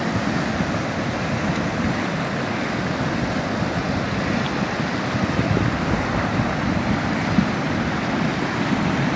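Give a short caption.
Muddy floodwater rushing steadily over a low concrete weir and churning into foam below.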